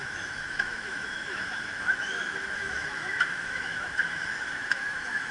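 Riding noise of a bicycle picked up by a bike-mounted action camera: a steady high hum over faint hiss, with a few sharp clicks and taps about a second apart.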